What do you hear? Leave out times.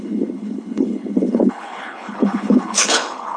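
Weihrauch HW100 .22 pre-charged air rifle shots.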